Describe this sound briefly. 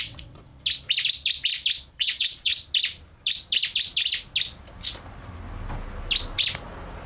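Bar-winged prinia (ciblek) singing.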